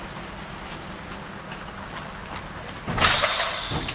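Standing NS ICM 'Koploper' electric multiple unit humming steadily at the platform. About three seconds in comes a short, loud hiss of released air, lasting under a second.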